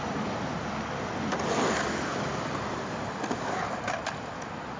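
Skateboard wheels rolling on a concrete ramp, with several sharp clacks about three to four seconds in as the board meets the metal coping.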